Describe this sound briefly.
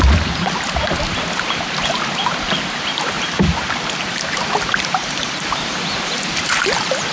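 Water swishing and lapping along a canoe's hull on a moving river, broken by several sharp low knocks on the hull and a couple of splashes.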